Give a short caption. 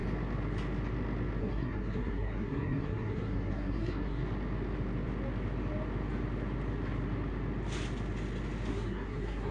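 Running noise of a passenger train heard from inside the carriage while it moves along the track: a steady rumble with a constant low hum and a few sharp clicks scattered through it.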